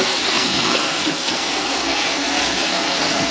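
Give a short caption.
Kitchen faucet running steadily, the water draining freely down the just-cleared sink drain line.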